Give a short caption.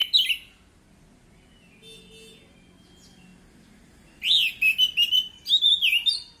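Orange-headed thrush (anis merah) singing in three bursts of rapid, varied, high warbled phrases.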